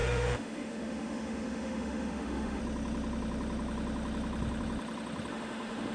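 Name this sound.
engine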